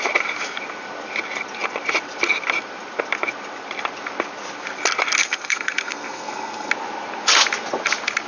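Irregular clicks, crackles and rubbing from a handheld camera being moved around, with a sharp cluster of clicks about seven and a half seconds in, over a faint steady background.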